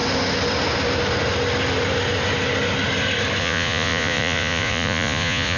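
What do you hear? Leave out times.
Amtrak passenger train of bilevel cars rolling slowly past with its Genesis P42DC diesel locomotive running steadily.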